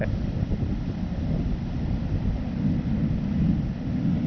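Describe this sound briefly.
Strong wind buffeting the microphone over the low rumble of heavy surf, a steady noise that swells and eases without any pitch.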